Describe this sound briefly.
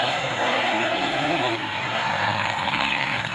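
Many demolition derby cars' engines revving at once, their pitches rising and falling over and over as the cars accelerate, back up and ram one another, over a steady din of engines.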